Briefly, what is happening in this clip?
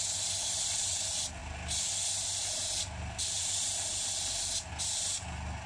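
Motor-driven sanding disc running steadily.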